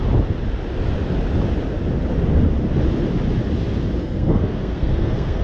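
Strong wind buffeting the microphone with a steady low rumble, over rough sea surf washing against the breakwater rocks.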